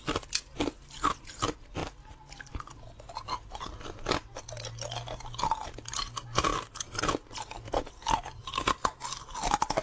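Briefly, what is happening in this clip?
Ice cubes being bitten and chewed close to the microphone.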